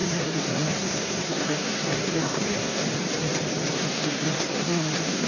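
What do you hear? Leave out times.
Steady noise of a busy exhibition hall: an even hiss of ventilation and distant crowd murmur.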